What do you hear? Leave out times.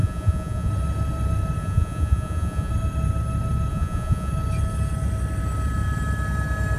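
Cabin sound of an Airbus AS350 single-turbine helicopter in flight: a steady heavy rumble from the rotor and airflow, with several thin steady whining tones from the turbine above it.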